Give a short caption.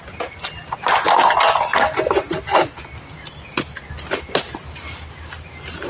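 Long-pole harvesting sickle (egrek) hacking and pulling at oil palm fronds high in a tall palm.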